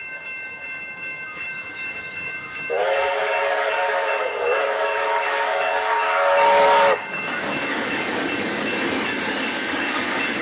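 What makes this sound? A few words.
steam locomotive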